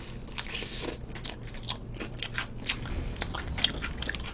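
Crispy battered fried chicken (BBQ Golden Olive chicken) being bitten and chewed close to the microphone: a run of irregular, crisp crunches, several a second.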